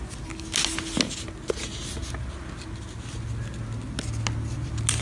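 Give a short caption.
Steel needle-nose pliers and a lead split-shot sinker being handled and pinched onto fishing line: a few sharp clicks.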